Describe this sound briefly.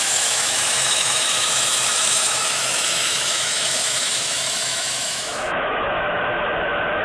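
Small electric motor and gearbox of a 1:14-scale RC Tatra 130 model truck whining steadily, heard loud and close from a camera riding on the truck.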